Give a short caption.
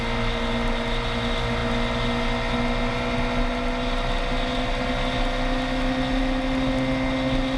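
Motorbike engine running at a steady cruising speed, heard from a mounted camera.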